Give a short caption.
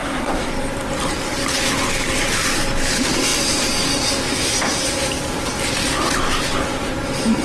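Close-miked chewing of fried chicken, with wet mouth smacks and clicks, and fingers pulling apart and handling the chicken pieces. Scattered short crackles over a faint steady hum.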